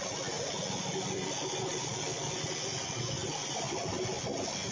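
Electric dog-grooming clippers running steadily, trimming the fur on a small dog's paw.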